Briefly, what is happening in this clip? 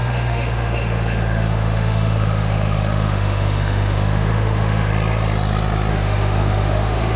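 Swaraj 744 XT tractor's three-cylinder diesel engine working under load as it pulls a fully loaded trolley, getting louder as it comes closer.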